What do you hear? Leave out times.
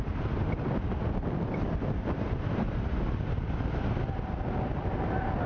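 BMW E46 M3's S54 straight-six running hard through an autocross run, with tyre noise throughout.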